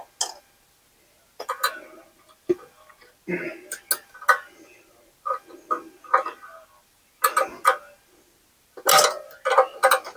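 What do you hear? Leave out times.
A hand wrench working a small bolt on a Honda EU3000is generator's metal bracket: irregular metallic clicks and ticks in short clusters.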